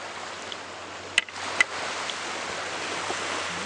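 Steady rushing wash of sea waves and wind across the microphone. Two sharp clicks come about half a second apart a little over a second in.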